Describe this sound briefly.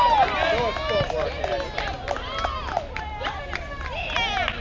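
Young players' high-pitched voices calling and cheering across a softball field.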